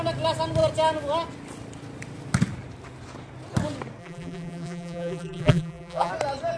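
A volleyball being struck by hand three times during a rally: sharp slaps a second or two apart, with players' shouts between them.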